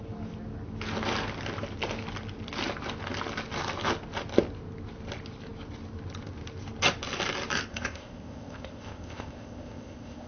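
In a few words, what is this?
paper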